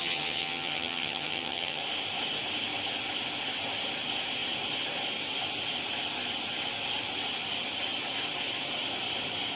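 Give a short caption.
Stretch-film cast extrusion line running steadily with a high whine, its winding station working through an automatic roll change.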